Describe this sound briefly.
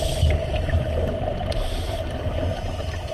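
Underwater sound picked up by a GoPro in its waterproof housing: a steady hum under a wash of water noise.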